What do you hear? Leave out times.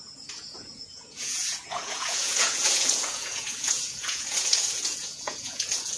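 Water splashing and trickling over a bamboo dish rack as it is scrubbed and rinsed by hand.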